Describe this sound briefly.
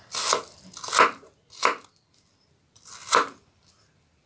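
Kitchen knife dicing apple on a cutting board: about a dozen separate chops, irregularly spaced, some coming in quick runs of two to four.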